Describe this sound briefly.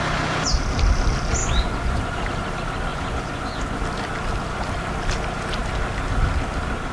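A narrowboat engine running steadily in several cut-together stretches, its low hum changing pitch abruptly at each cut.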